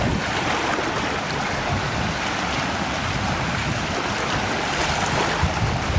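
Steady wind buffeting the microphone, mixed with small lake waves washing against a rocky shore.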